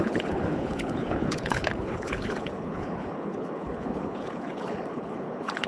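Shallow stream running steadily over gravel, with a few short clicks of pebbles knocking about two seconds in and again near the end.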